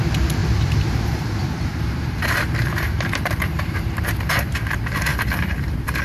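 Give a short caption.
Tuxedo cats crunching dry kibble off a cardboard box: runs of short crisp clicks and crackles that come in bunches, over a steady low rumble.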